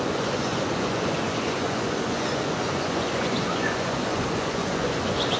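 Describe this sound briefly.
Rainforest background of a steady, even rushing hiss.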